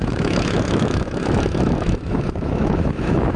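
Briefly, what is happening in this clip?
Wind buffeting the microphone and road noise from a motorbike riding along at speed.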